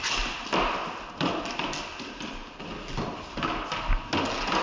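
Ball hockey sticks and ball knocking and scraping on a concrete floor, a series of irregular sharp clacks with shoes scuffing between them.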